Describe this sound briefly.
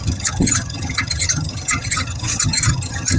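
Bitumen sprayed from a hand-held hose lance onto crushed stone, a dense, irregular crackling and pattering that keeps up throughout.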